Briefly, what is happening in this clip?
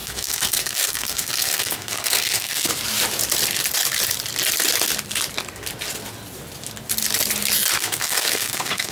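Trading-card pack wrappers being torn open and crinkled.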